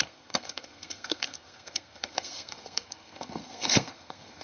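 Cardboard box being handled and opened: scattered light taps and scrapes of cardboard, with a sharper knock about four seconds in.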